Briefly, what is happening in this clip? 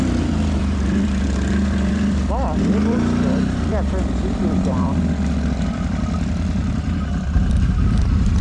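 ATV engine running under way, its pitch rising and falling with the throttle.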